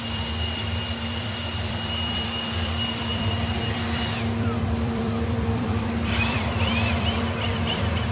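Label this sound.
machine hum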